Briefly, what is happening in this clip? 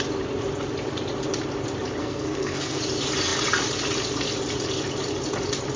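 Food frying in a pan of hot oil.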